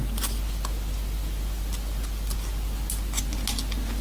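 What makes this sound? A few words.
paper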